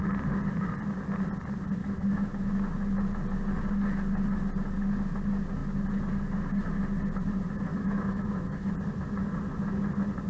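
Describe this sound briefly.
Class 742 diesel-electric locomotive's six-cylinder diesel engine running steadily as the locomotive rolls along the track: an even, unbroken drone.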